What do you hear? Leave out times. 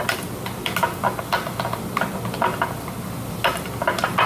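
Spoon stirring a thick glue-based slime in a clear bowl: irregular clicks and taps of the spoon against the bowl as red food colouring is worked in.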